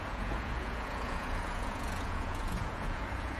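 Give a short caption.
Busy street traffic: a steady road rumble with several cars passing by one after another.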